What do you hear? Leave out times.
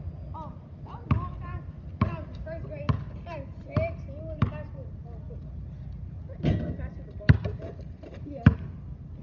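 A basketball being dribbled on asphalt.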